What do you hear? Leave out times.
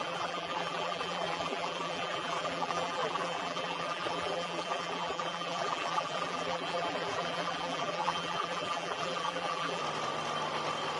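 Borewell drilling rig running steadily: a loud, unchanging machine noise with a steady high whine over a low hum.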